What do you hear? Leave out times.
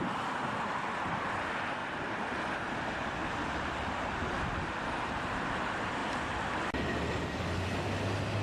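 Continuous, loud road traffic noise around an airport.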